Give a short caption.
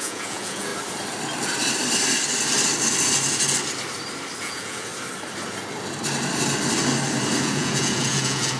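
Freight train of tank cars rolling past: steel wheels running on the rails in a steady, loud rumble that swells and eases as the cars go by.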